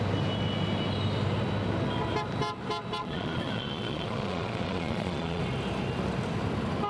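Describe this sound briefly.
Busy city-street traffic: motor engines running with frequent short horn toots from many vehicles.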